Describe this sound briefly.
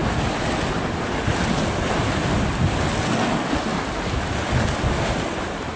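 Choppy sea waves washing and splashing against shoreline rocks, with wind buffeting the microphone in irregular low gusts.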